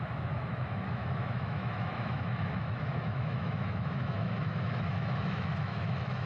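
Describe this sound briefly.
Airbus A330 airliner's twin jet engines at takeoff power on the runway: a continuous jet engine noise that swells as the aircraft rolls past.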